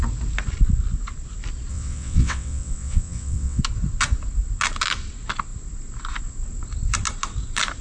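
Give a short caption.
Scattered light clicks, taps and rustles of hands working a vinyl decal onto an excavator's sheet-metal side panel.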